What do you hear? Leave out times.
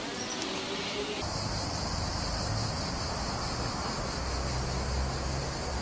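Steady high-pitched insect chorus over a low rumble.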